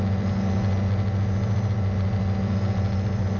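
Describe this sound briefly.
Beaver RX 550 ultralight's engine and pusher propeller running steadily in level flight, with an even, unchanging pitch.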